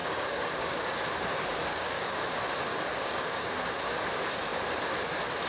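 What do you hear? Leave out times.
A steady, unchanging rushing noise with no distinct sounds standing out from it.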